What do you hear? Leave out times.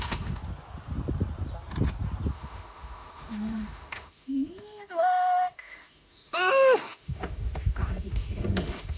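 A new muffler being pushed and twisted onto a Royal Enfield's exhaust pipe.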